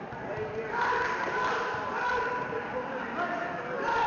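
Coaches and spectators shouting to the wrestlers during a bout, several raised voices overlapping; the shouting gets louder about a second in.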